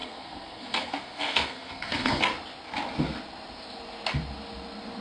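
Scattered clinks and knocks of steel dog food bowls on a wooden floor as a group of dogs eat from them, about half a dozen irregular hits.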